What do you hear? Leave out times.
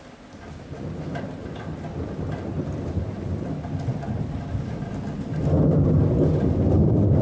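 Rain falling steadily on a metal roof with rolling thunder.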